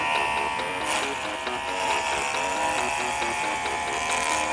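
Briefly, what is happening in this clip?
Corded electric dog clippers running steadily with an even whine, cutting through a long-coat Chihuahua's fur.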